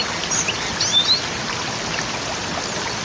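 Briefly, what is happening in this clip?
A waterfall's steady rush of water, with small birds chirping and trilling over it again and again.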